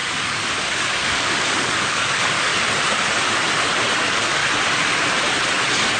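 Steady rush of running water, growing a little louder in the first second and then holding even.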